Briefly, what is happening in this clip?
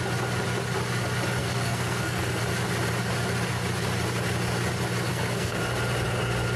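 Airmobil 432 pneumatic drilling rigs running on compressed air: a steady mechanical drone with a hiss of air.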